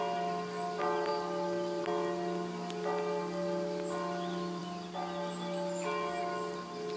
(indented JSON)
{
  "title": "Donzenac, France - Pentecôte à Donzenac",
  "date": "2015-05-25 12:00:00",
  "description": "La Pentecôte sonne au clocher XIIIème siècle de Donzenac, cité médiévale",
  "latitude": "45.23",
  "longitude": "1.52",
  "altitude": "206",
  "timezone": "Europe/Paris"
}